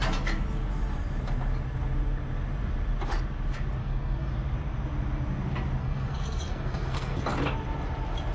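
Heavy diesel truck engine idling steadily, with a few sharp metallic clicks and knocks over it.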